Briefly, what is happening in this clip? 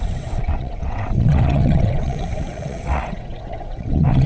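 Scuba diver breathing through a regulator underwater.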